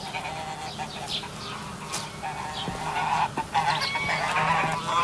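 Geese honking, a run of short calls that grow louder and more frequent toward the end.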